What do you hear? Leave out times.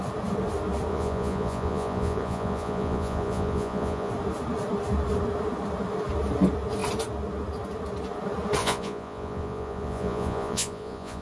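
Electric hair clippers buzzing steadily while cutting hair on a head.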